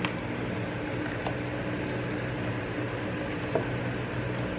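A few faint clicks and taps of an iPad Pro and its folio case being handled on a wooden table, over a steady low hum of room noise.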